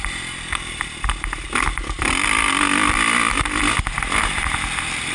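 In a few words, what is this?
dirt bike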